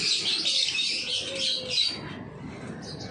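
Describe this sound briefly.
A flock of caged birds chirping and chattering.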